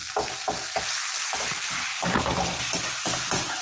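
Metal spatula stirring and scraping eggs in a metal kadai on a gas stove: a steady frying sizzle under many quick, irregular clinks and scrapes of metal on metal.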